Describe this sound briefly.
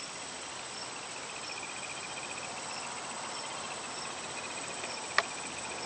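Insects trilling steadily in a high, unbroken band.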